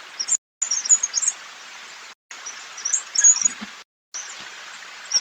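Small woodland songbirds giving short, high chirps in several quick clusters over a steady faint hiss. The sound cuts out briefly a few times.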